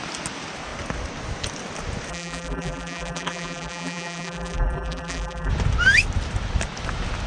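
Wind noise on the microphone over the faint clicking of horse hooves on a stony trail, with a short rising whistle about five and a half seconds in and a louder rush of noise near the end.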